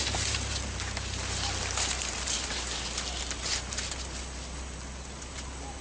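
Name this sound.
rustling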